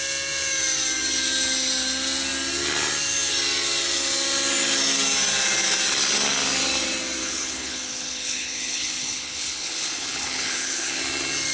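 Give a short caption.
Align T-Rex 600N DFC nitro RC helicopter in aerobatic flight: its glow engine and rotor blades run without a break, the pitch sliding up and down again and again as it swoops and turns.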